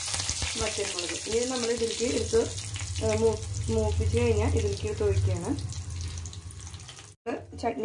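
Hot oil sizzling in a kadai as dried red chillies are dropped into a tempering of curry leaves: a loud hiss that starts suddenly and slowly dies down.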